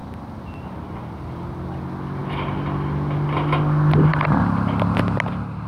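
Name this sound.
aircraft engine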